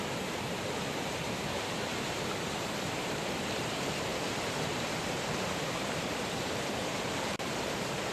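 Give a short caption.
Swat River's fast, silty water pouring over a long low concrete weir and churning into white-water rapids.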